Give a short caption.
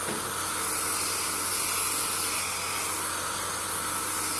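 Electric plunge router whining at high speed as it routs the edge of a wooden tabletop, its pitch sagging slightly and recovering as the bit takes the cut.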